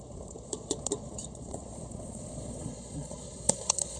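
Potatoes, zucchini, mushrooms and onions frying in oil in a pot over a wood fire: a faint sizzle with scattered sharp clicks, a few louder ones near the end.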